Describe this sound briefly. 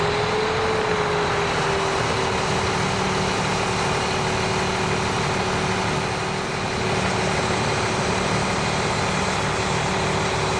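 Mack off-road truck's engine running steadily while the Schwing concrete pump boom is worked hydraulically, with a steady whine that rises slightly in pitch a couple of times as the boom moves.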